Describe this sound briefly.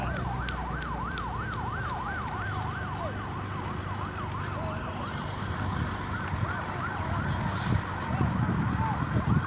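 A warbling siren.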